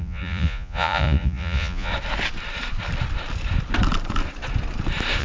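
Full-suspension Scott mountain bike riding over sandstone slickrock, heard from a helmet camera: wind rumbling on the microphone with tyre and frame rattle, and a sharp clatter about three and a half seconds in. The rider's hard, rhythmic breathing comes through in short puffs at the start and again near the end.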